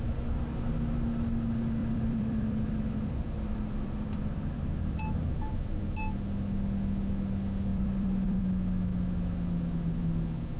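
Engine and road noise inside a moving vehicle's cab, a steady hum whose note eases slightly lower in the second half. Three short beeps sound about halfway through.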